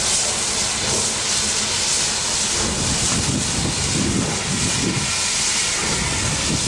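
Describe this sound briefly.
Canadian Pacific 2816, a 4-6-4 Hudson steam locomotive, moving slowly with a loud, continuous hiss of steam venting from its open cylinder cocks.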